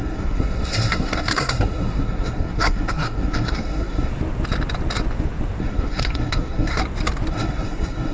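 A rat scrabbling and scratching as it climbs: several clusters of quick, sharp clicks and scratches over a steady low hiss.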